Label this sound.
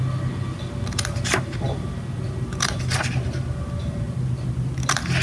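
scissors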